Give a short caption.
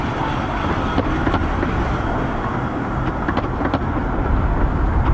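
Narrow-gauge passenger carriages rolling past: a steady rumble of wheels on track, with frequent sharp clicks as the wheels run over rail joints.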